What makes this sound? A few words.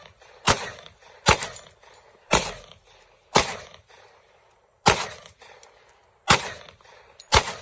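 gunshot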